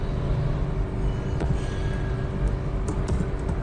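Computer keyboard being typed on: a few scattered sharp keystroke clicks over a steady low background hum.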